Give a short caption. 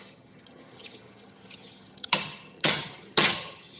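Groups of sharp hammer blows on metal, a few in quick succession each time, driving loose a rusted-on steering part that had been seized in place.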